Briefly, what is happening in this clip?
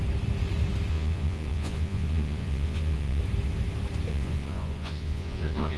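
Steady low rumble of a Boeing 777-300ER cabin parked at the gate, its air conditioning running.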